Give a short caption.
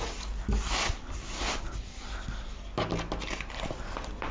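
Intermittent rustling and crinkling of a large diamond painting canvas and its paper backing liner as it is handled, with scattered short crackles and clicks.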